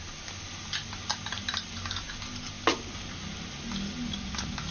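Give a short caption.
Chopped onions and green chillies sizzling in hot oil in a wok, stirred with a steel ladle that scrapes and clicks against the pan.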